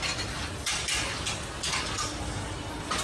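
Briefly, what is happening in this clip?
Stroller being pushed over a tiled floor, its wheels and frame giving irregular clicks and rattles over a steady low hum.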